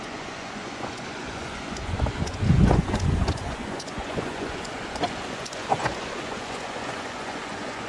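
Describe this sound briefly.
Steady rushing of a small mountain waterfall cascading down a rocky gully.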